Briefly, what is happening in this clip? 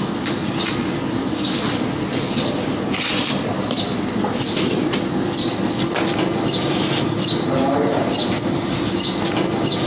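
Small birds chirping.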